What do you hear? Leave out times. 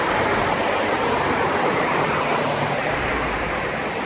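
Steady city street traffic: a constant wash of car engines and tyres.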